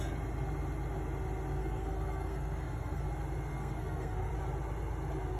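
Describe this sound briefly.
Tractor engine running steadily, driving the hydraulic crane of a forestry log trailer as it loads logs.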